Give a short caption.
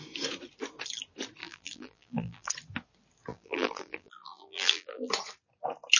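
Close-miked eating of boiled seafood: crunching through crab shell and shrimp, chewing and slurping, in irregular bursts with short pauses.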